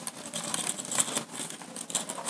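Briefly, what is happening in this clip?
Small screwdriver working the terminal screw of a modular two-way switch to clamp a wire, with faint irregular scratching and small clicks.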